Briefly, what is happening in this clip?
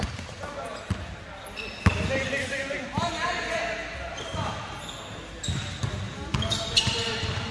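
Basketball bouncing on a hardwood gym floor as players dribble during a game, with repeated thuds throughout. Indistinct calls from players and spectators ring out several times in the large hall.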